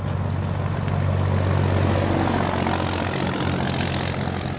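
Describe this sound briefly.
Road traffic passing close by: heavy diesel trucks and lighter vehicles, engines running over tyre noise, swelling and fading as each goes past.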